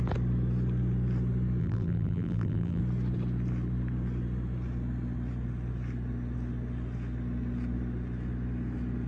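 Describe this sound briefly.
Engine of a 1994 Blue Bird TC2000 bus idling steadily with a low, even hum.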